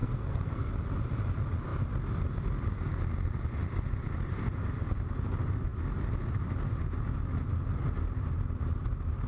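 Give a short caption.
Wind rushing and rumbling over the microphone of a motorcycle at highway speed, about 145–180 km/h. Under it, the bike's engine runs steadily.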